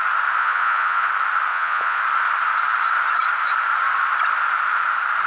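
Steady static hiss from a homebuilt Polyakov direct-conversion receiver on the 40 m amateur band, with no station audible. The hiss is strongest in a narrow middle band of pitch, with a few faint clicks and one sharper click near the end.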